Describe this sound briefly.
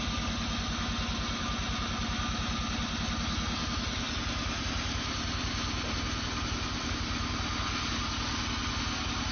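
Vertical band saw running steadily while ripping an albasia log lengthwise into boards, the machine's even drone and the blade's cut carrying through without a break.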